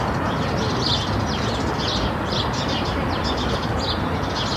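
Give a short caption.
Small birds chirping and twittering in quick, repeated high calls over a steady low background noise.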